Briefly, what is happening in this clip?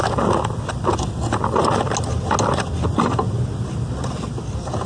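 Scattered small clicks, scrapes and rustles of gloved hands working metal and plastic parts under a car's dashboard, as the retaining pin is fitted back at the brake pedal and the new brake light switch.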